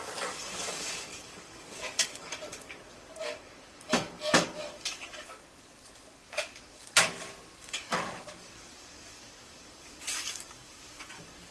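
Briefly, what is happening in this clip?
Metal clanks and scrapes of a charcoal barrel grill being tended: grate and lid parts knocked about over the burning coals, with several sharp clanks.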